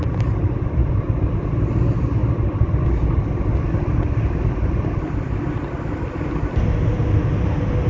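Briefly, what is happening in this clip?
Car driving along a city road, heard from inside the cabin: a steady low rumble of engine and tyre noise that rises and eases a little with speed.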